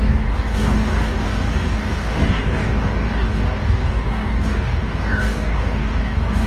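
Scania K310UD double-decker bus's five-cylinder Scania DC9 diesel idling steadily while stopped at a bus stop, heard from inside the bus's upper deck.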